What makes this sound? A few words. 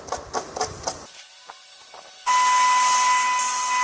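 carving knife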